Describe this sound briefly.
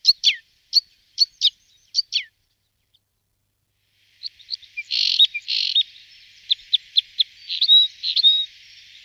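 Songbirds singing.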